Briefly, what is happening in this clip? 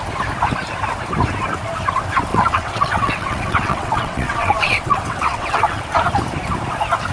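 A large flock of 35-day-old broiler chickens at harvest weight, clucking and calling over one another in a steady, dense chatter of short overlapping calls.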